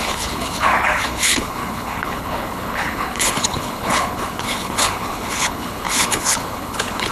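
Pokémon trading cards slid one past another by hand: irregular light scrapes and flicks of card on card, with a sharper snap about one and a half seconds in.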